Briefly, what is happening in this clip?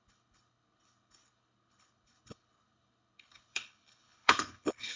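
Paper envelopes being handled and opened: faint taps and rustles.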